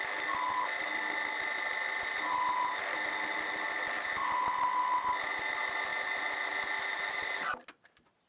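Bench milling machine running, its end mill taking a clean-up cut across the bandsawn face of an aluminium block: a steady high whine that stops abruptly about seven seconds in.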